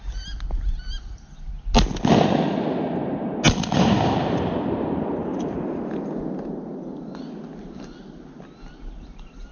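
Two shotgun shots about a second and a half apart, the second dropping a duck, each blast echoing and fading slowly across the swamp over several seconds. A few faint, high rising bird calls come just before the shots.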